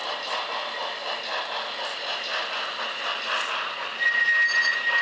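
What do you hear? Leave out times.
Model steam locomotive running with a train of coal hopper cars, its wheels and mechanism giving a steady rolling rush.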